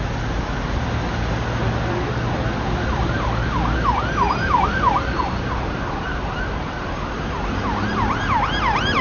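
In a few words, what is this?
siren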